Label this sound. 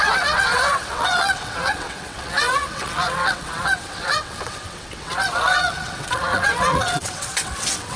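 goose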